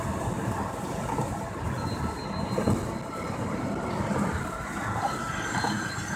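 Loud, steady wind and road noise in a car at highway speed, a dense rushing that the uploader calls really loud wind, with faint high whistling tones over it from about one and a half seconds in.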